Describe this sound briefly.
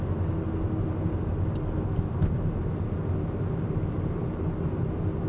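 Interior noise of a moving car: steady engine hum and tyre rumble on a snow-dusted road, heard from inside the cabin.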